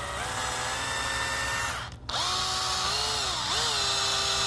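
Cordless drill with a 1/8-inch bit whining as it widens an undersized pin hole in a 3D-printed plastic part. It stops briefly about two seconds in, then runs again, its pitch dipping once as the bit bites.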